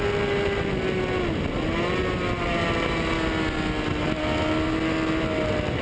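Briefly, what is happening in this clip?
Suzuki GSX-R sportbike's inline-four engine at high revs on a race track, over steady wind rush.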